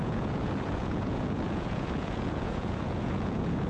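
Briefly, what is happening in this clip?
Steady in-flight noise of an ultralight weight-shift trike: airflow rushing over a wing-mounted microphone, mixed with the drone of the pusher engine, even and unbroken.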